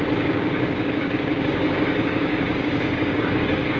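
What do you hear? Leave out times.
Machinery running steadily in a workshop: a constant low mechanical hum that holds an even pitch and does not change.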